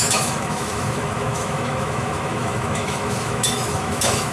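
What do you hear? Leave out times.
Metal spatula scraping and clinking on a steel teppanyaki griddle while gathering fried rice and scooping it into a bowl. Many short sharp clinks are scattered over a steady low hum.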